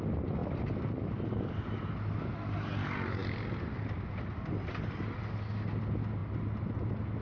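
Steady engine drone of a moving bus with road and wind noise at an open window, a low hum under a broad rush. A brief louder hiss comes about two and a half seconds in.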